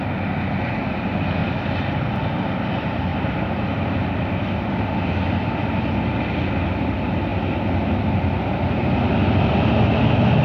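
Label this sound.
diesel locomotive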